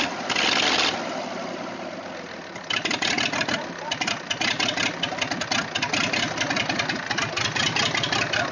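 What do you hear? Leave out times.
Old tractor diesel engine running with its bonnet off, cold-started and smoking heavily, revved up and down in repeated surges.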